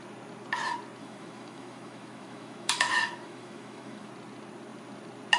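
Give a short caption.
Metal kitchenware clinking.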